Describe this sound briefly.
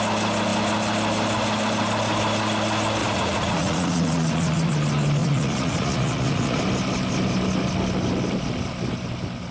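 Autogyro engine and pusher propeller running at steady raised revs while the prerotator spins up the rotor blades.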